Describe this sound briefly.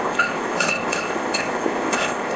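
A metal spoon clinking and scraping against a ceramic bowl, about fifteen short ringing clinks at an uneven pace, as the last of a bowl of bakso is scooped up.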